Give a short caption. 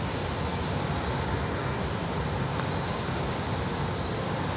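Steady background rumble of city traffic and rail noise while a metro train approaches along the elevated track in the distance.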